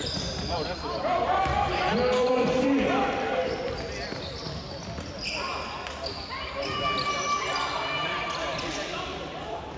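A basketball bouncing on a hardwood gym floor during play, with brief high sneaker squeaks and players and spectators shouting. The shouting is loudest between about two and three and a half seconds in, and the gym's echo is on everything.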